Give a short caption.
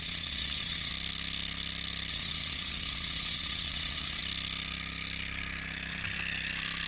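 Engine of an Argo tracked ATV running steadily under way through deep snow.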